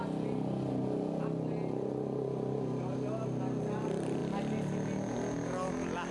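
Street traffic of motorcycles and cars running close by, a steady loud engine drone. A thin high whine joins about halfway through.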